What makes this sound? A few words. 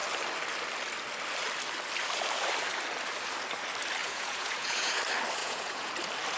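waves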